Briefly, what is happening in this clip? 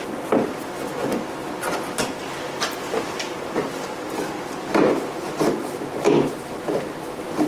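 Hand screwdriver working screws out of the inner trim panel on the underside of a 3rd-gen Camaro's rear hatch: scattered light clicks and knocks of tool, screw and panel.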